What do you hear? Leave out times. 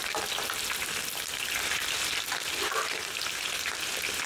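A knife chopping red onion on a wooden cutting board, irregular sharp knocks.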